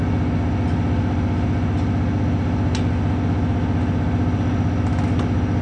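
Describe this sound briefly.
Steady low hum of a diesel train's engine running while the train stands.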